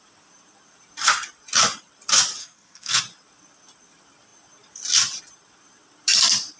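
Kitchen knife cutting through an onion onto a plastic cutting board: six separate strokes at uneven intervals, four close together in the first half and two more later.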